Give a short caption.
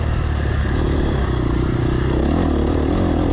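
Dirt bike engine running under constant throttle changes.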